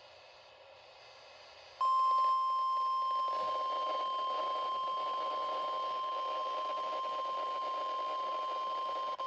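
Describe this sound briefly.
NOAA Weather Radio data and alarm tones through a Midland weather alert radio's speaker. First come three short SAME data bursts.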